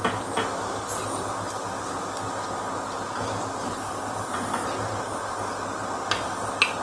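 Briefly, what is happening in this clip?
Potato-and-vermicelli cutlets deep-frying in hot oil with a steady sizzle, broken now and then by sharp clicks of a perforated metal spoon against the pan and a glass dish as the cutlets are turned and lifted out.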